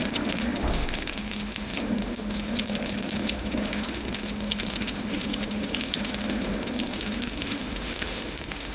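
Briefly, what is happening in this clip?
African pygmy hedgehog chewing mealworms, a rapid, irregular run of small wet crunching clicks, over a steady low hum.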